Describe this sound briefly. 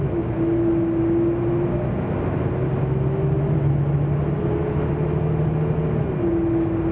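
Renault PR112 city bus's diesel drivetrain heard from inside the cabin, pulling along steadily.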